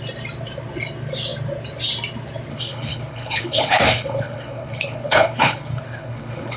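Close-up eating sounds: a tuna avocado sandwich being chewed and bitten, a run of short crunchy crackles with two sharper clicks around the middle. A steady low hum sits underneath.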